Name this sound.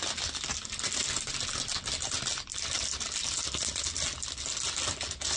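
packaging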